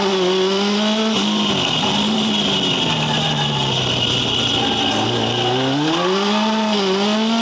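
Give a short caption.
Drift car's engine, heard from inside the cabin, revving up and down again and again as the car is thrown sideways, over a steady high tyre squeal.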